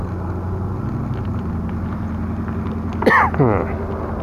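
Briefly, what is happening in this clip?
Steady wind and road rumble as a bicycle rolls along.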